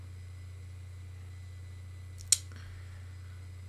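Steady low hum of room tone, with a single sharp click about two and a half seconds in.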